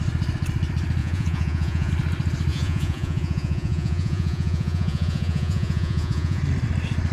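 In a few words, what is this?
engine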